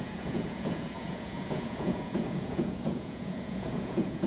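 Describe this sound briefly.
London Underground S Stock train pulling out of a platform, a steady rail rumble broken by a run of rhythmic wheel clacks over the rail joints as the cars roll past.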